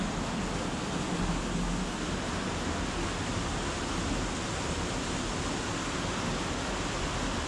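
Waterfall: a steady, loud rush of falling water with no breaks.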